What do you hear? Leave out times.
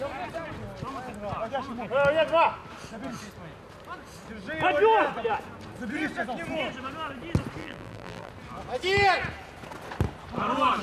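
Football players shouting and calling to each other across an outdoor pitch.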